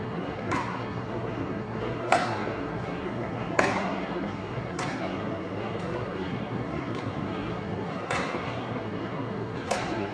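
Badminton rackets hitting a shuttlecock in a rally, a sharp pop every second or so with a short echo. A steady low hum runs underneath.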